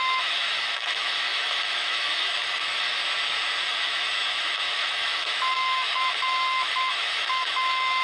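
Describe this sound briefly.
Long wave airport beacon sending its call sign in Morse code, heard through a portable radio's speaker: a steady beeping tone keyed in dots and dashes.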